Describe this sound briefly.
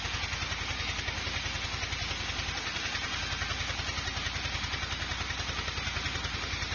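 Band sawmill running steadily, its blade ripping lengthwise through a teak log, with a constant mechanical rumble and a hissing cutting noise.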